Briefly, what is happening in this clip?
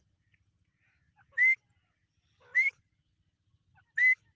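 Grey francolin (teetar) calling.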